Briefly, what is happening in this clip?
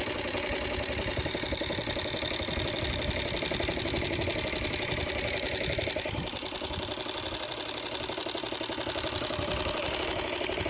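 A small motor running steadily with an even hum, and wind buffeting the microphone at times.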